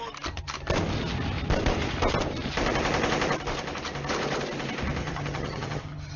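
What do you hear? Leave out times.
Rapid gunfire from a film battle scene.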